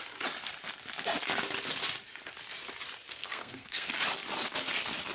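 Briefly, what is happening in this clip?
Plastic shrink-wrap being peeled and pulled off a boxed book edition by hand, crinkling and crackling irregularly.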